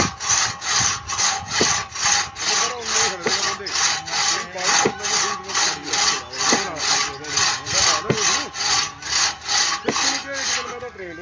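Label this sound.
crosscut saw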